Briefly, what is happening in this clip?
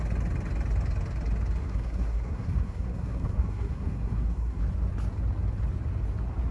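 Street traffic dominated by the steady low rumble of a truck engine.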